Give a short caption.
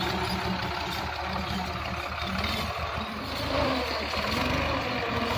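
New Holland 480 tractor's diesel engine running steadily.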